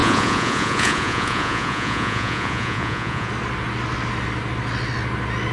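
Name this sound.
diesel locomotive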